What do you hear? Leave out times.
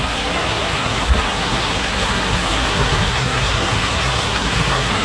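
Lake fountain's water jets falling back onto the lake: a steady hiss of spray and splashing.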